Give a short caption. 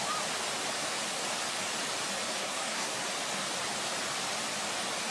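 Waterfall pouring down, a steady, unbroken rush of falling water.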